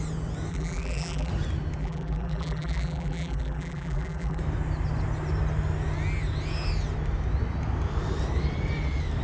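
The BetaFPV Nebula 85x whoop's 1105 brushless motors and ducted props whining in flight, the pitch gliding up and down again and again as the throttle changes.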